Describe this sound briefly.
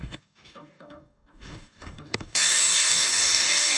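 A few light knocks and clicks of handling.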